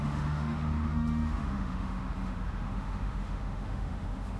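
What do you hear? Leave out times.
Patrol car's engine idling while stopped, a steady low hum heard from inside the cabin.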